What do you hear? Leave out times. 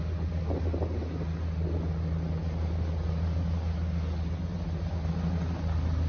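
Boat's engine running steadily while under way, a constant low hum, with wind noise on the microphone.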